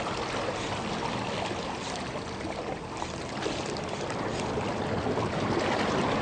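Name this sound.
waves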